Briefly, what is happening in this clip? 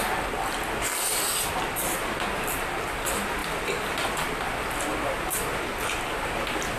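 Close-up eating sounds: chewing with frequent short wet mouth clicks and smacks.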